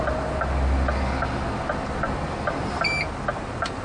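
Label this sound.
turn signal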